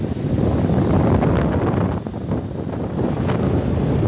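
Loud wind buffeting the microphone: a steady, low, rushing noise.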